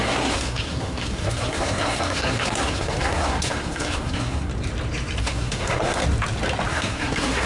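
Dry twigs and packed droppings of a pigeon nest crackling and rustling as gloved hands pull it apart and lift it into a cardboard box. Pigeons are cooing alongside.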